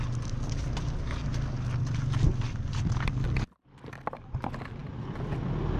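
Vehicle engine running slowly while its tyres crunch and crackle over loose stones on a rough track, with many sharp little clicks of rock under the wheels. The sound cuts out abruptly about three and a half seconds in, then builds back up.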